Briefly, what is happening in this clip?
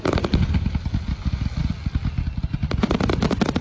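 Aerial fireworks finale.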